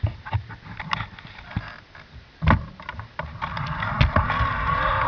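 Knocks and rubbing of a glove handling the camera, a louder knock about two and a half seconds in, then a rumbling travel noise that grows steadily as the camera starts moving along the rough dirt track.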